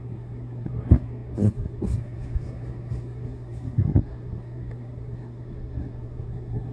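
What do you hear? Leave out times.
Two cats wrestling on carpet.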